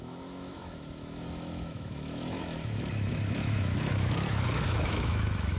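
ATV (quad bike) engine revving as it approaches, growing steadily louder to a peak about four to five seconds in, then dropping away near the end.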